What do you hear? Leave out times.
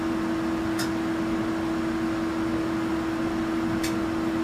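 Steady electrical hum over a faint hiss from the bench test equipment driving the AC test voltage.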